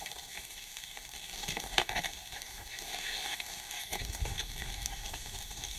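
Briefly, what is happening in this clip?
Underwater reef sound: a dense, steady crackle of tiny clicks. A few sharper knocks stand out.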